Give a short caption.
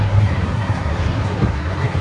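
A knife blade scraping and cutting a soft, crumbly block of reformed powder over a bowl of loose powder.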